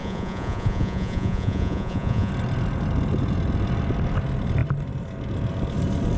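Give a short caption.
Paramotor engines running.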